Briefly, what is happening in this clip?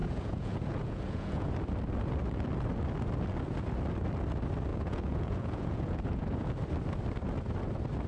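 Steady wind rush buffeting the microphone of a Can-Am Commander side-by-side driving along a gravel road, with the machine's engine and tyre noise underneath.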